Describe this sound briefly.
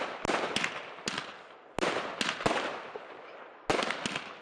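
Aerial fireworks going off.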